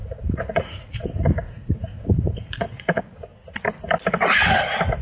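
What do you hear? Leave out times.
Rock-climbing handling sounds: hands and shoes scuffing and knocking on quartzite rock while metal gear jingles, in scattered short clicks and scrapes.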